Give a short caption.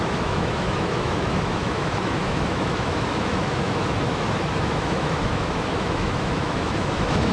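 Small waterfall cascading over boulders into a river, a steady rush of falling and churning water.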